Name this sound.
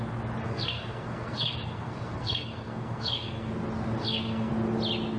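bird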